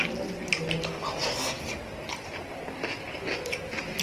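Close-miked eating of rice with dal and curry by hand: scattered wet clicks and smacks of chewing, with soft squishing of fingers mixing the rice on the plate.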